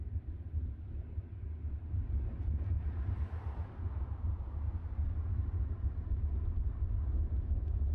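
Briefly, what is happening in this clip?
Heavy wind rumble on an action camera's microphone while riding a bicycle, mixed with tyre and road noise.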